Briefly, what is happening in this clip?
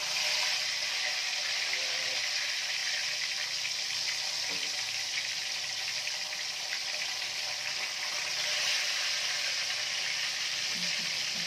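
Whole galunggong (round scad) frying in hot oil in an aluminium wok.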